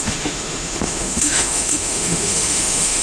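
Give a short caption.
Sliced onions sizzling in hot oil in a metal kadhai, stirred with a metal ladle that knocks and scrapes against the pan several times.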